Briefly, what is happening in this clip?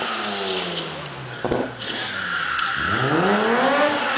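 A drift car doing burnout spins: its engine revs up and down again and again over the squeal of spinning tyres.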